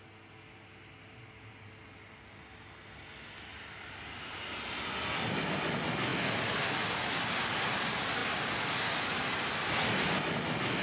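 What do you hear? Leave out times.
Coupled Hayabusa and Komachi Shinkansen set (E5 and E6 series) passing through a station at full speed without stopping.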